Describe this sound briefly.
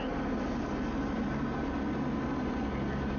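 Distant shouted voices over a steady low rumble of idling vehicles and traffic.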